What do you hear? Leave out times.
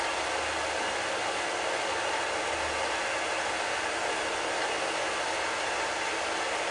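Small benchtop machine lathe running steadily, spinning a wax phonograph cylinder on a mandrel: an even motor-and-drive hum with no strikes or changes.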